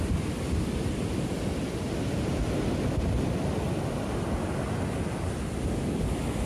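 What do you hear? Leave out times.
Ocean shore break: small waves breaking and foam washing up the beach in a steady rush, with wind buffeting the microphone.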